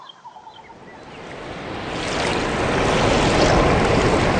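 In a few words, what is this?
animal calls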